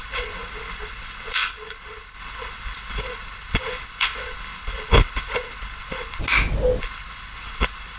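Skif Townee Jr folding knife being flipped open and shut, its blade clicking into place with sharp clicks: five in all, the loudest about a second in and about six seconds in.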